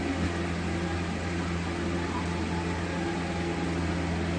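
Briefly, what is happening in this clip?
A steady low mechanical hum, like a motor or fan running.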